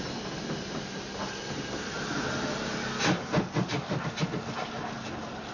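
Steam locomotive at close range, a steady hiss of steam around its cylinders and running gear. A quick run of about six sharp clicks and knocks comes a little past halfway.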